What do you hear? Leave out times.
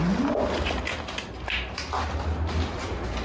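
Potting soil being tipped from a bag into a large plastic plant pot and spread by a gloved hand: rustling and crinkling with a few sharp clicks.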